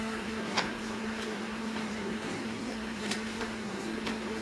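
Shrimp and butter sizzling in a skillet under a steady low hum, with a few light clicks as a wooden spatula stirs them.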